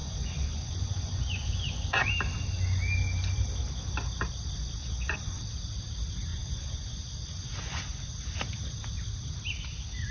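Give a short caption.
Insects droning steadily in a high-pitched chorus, over a low rumble, with scattered clicks and knocks and a few short falling chirps.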